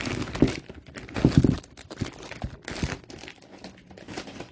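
Plastic wrapping of a stationery kit crinkling and rustling as it is handled and opened, with louder crackles about half a second in and again around one and a half seconds in.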